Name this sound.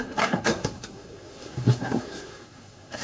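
plastic cover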